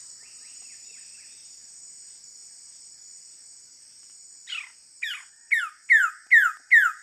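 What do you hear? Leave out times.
Steady high insect chorus with faint calls of other forest birds.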